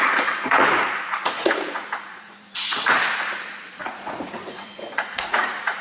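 Climbing rope being pulled through a belay device as slack is paid out and taken in: a few swishing pulls near the start, about half a second in and a sharper one about two and a half seconds in, each fading away, with light clicks between.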